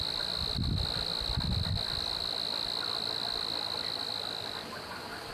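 An insect trilling steadily at a high pitch, cutting off suddenly about four and a half seconds in. Two short low thumps, about a second and a half and one and a half seconds in, are the loudest sounds.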